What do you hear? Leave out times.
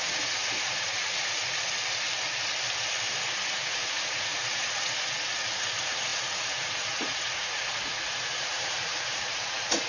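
Raw peeled shrimp sizzling in hot oil, just added to the pan: a steady hiss that slowly eases.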